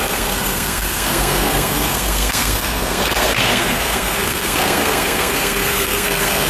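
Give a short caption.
LEGO WeDo 2.0 robot's small electric motor and gear train running steadily, driving its wheeled arms. A few sharp clacks come at uneven intervals.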